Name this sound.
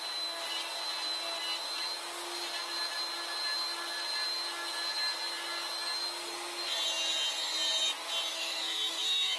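CNC router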